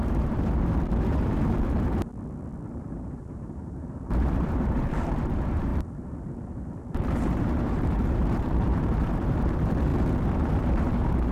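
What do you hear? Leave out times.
Loud rumbling noise on a police car's dash-cam audio, with no voices.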